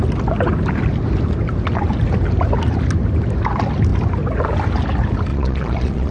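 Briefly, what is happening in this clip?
Kayak being paddled: the double-bladed paddle's blades dip in and out of the water, making scattered irregular splashes and drips over a steady low rumble.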